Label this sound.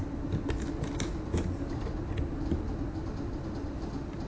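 toy bricks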